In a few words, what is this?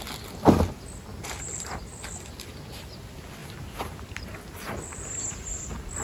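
rustling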